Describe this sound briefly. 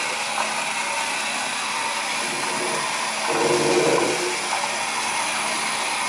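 A 2004 PALS automatic bottle labeller-bander running, with a steady mechanical hum and a high whine from its conveyor and label applicator.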